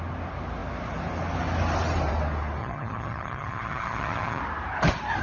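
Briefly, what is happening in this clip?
Highway traffic going by at speed: a steady rush of tyre and wind noise with a low engine hum as a truck and cars pass.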